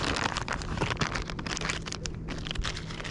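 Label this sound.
plastic bag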